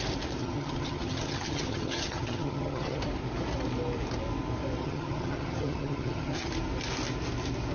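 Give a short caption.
Graham crackers being set down into a plastic tub, giving scattered light taps and clicks in a few clusters over a steady low hum.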